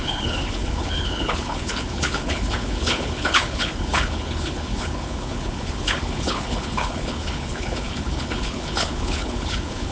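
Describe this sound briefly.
Pigs eating from metal bowls: faint, irregular chewing clicks and smacks.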